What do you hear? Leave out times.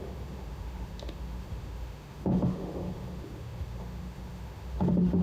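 Soft clicks and knocks from small things being handled on a tabletop.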